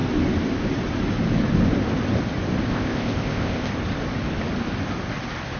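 Steady rain falling while thunder rumbles low in the distance, swelling at the start and again about one and a half seconds in, then slowly fading.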